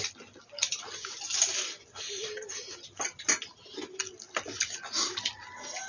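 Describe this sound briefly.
Chickens clucking and a rooster crowing, over the small clicks and smacks of fingers mixing rice on a wooden plate.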